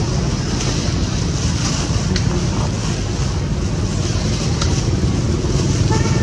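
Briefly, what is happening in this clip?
Steady outdoor background rumble, like distant motor traffic.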